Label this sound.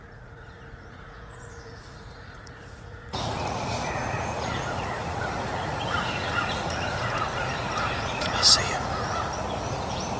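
turkey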